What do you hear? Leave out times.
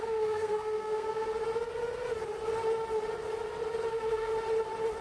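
Armattan Badger 5-inch FPV quadcopter in flight, its brushless motors and propellers giving a loud, steady buzzing whine that holds nearly one pitch with small wavers, over a rushing hiss.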